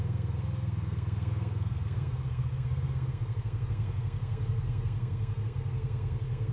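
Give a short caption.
Side-by-side UTV engine running steadily while driving along a trail.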